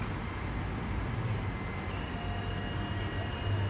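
Steady low engine hum of a tilt-tray tow truck idling with its tray lowered, over city street traffic.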